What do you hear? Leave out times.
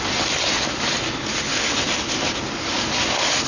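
Fabric rustling and crinkling, with scattered small clicks, as hands turn a sewn bag of PUL (polyurethane-laminated fabric) and cotton right side out through the opening in its zipper seam.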